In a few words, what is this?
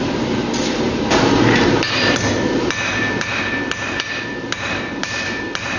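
hammer on anvil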